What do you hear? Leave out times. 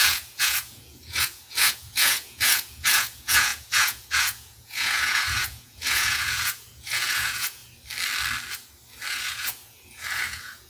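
Merkur 34C double-edge safety razor with a Voskhod blade cutting through two days' stubble under lather.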